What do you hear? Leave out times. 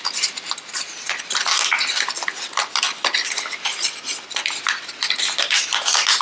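Sheets of thin origami paper crinkling and rustling as they are pinched, creased and shaped by hand, a run of irregular small crackles with no steady rhythm.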